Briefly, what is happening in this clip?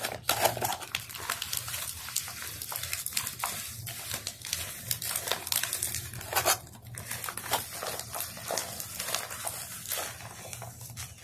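Stiff, half-tanned deer hide crinkling and crackling irregularly as hands press and knead it, breaking the hide down to soften it into buckskin.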